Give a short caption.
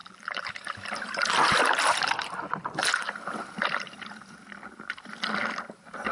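Ocean water splashing and sloshing around a camera mounted on a bodyboard, in irregular bursts.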